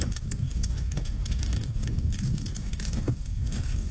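Mountain bike rolling fast down a steep, loose dirt singletrack: a steady low rumble of wind on the microphone and tyres on the ground, with frequent sharp clicks and rattles from the bike over the rough surface.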